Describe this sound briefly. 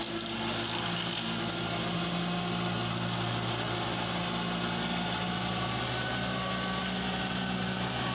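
Tractor engine running steadily under load, driving a four-blade PTO swing-arm rotary mower that is cutting grass.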